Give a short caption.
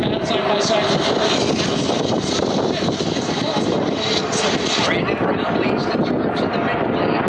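A pack of NASCAR Xfinity Series stock cars with V8 engines passing at full race speed.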